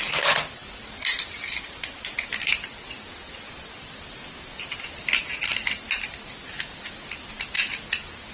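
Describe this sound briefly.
Small plastic dolls and clip-on plastic dresses clicking and rattling against each other and the wooden box as hands rummage through them.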